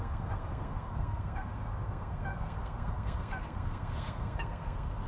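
Water birds on the lake giving short honking calls, about one a second, over a steady low wind rumble on the microphone. A few sharp clicks from handling the fishing rod, the loudest near the end.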